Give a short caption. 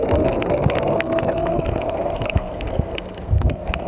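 Muffled underwater sound picked up by a camera under water: water gurgling and sloshing around it.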